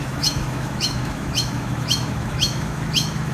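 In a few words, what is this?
bird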